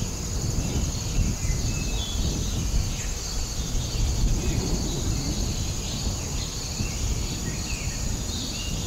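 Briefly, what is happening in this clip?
A steady high insect trill, like crickets, runs under many short, high chirps from small birds scattered through it, over a constant low rumble.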